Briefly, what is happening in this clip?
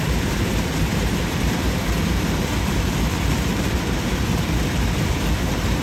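Kubota DC-105X combine harvester running steadily under load, its engine, header and threshing drum cutting and threshing lodged rice.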